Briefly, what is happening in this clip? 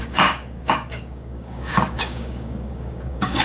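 Kitchen knife cutting through a winter melon and knocking onto a bamboo cutting board.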